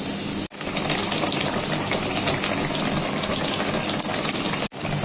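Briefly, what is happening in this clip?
Malpua batter deep-frying in hot refined oil in a wok: a steady sizzling and bubbling with small crackles.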